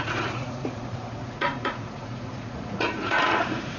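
Metal ladle knocking against a steel wok and strainer pot while beef and oil are scooped out. Two light knocks, then a louder ringing clatter near the end.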